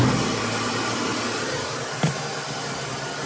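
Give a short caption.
Rustling and small clicks of a detergent bag being handled over an open top-loading washing machine.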